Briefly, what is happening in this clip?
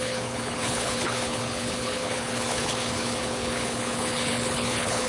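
Vacuum cleaner running steadily with a crevice tool on a shag rug: a constant motor whine and suction rush, with a few sharp clicks and crackles as grit and tiny rubber bands are sucked up the tool.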